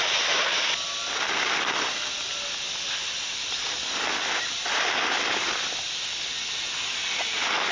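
Rustling in vegetation, a handful of short scuffing bursts like footsteps or handling of leaves, over a steady outdoor hiss.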